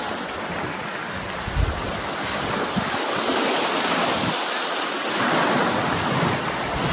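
Sea surf washing on a sandy beach, swelling and easing slowly, with wind buffeting the microphone.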